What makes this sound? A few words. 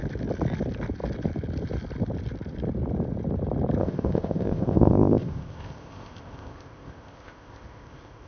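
kick scooter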